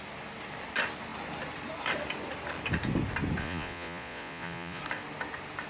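Plastic toys on an infant bouncer's toy bar clicking and clacking as they are batted and spun, in several irregular sharp clicks, the loudest about half a second in. A brief low sound comes about two and a half seconds in.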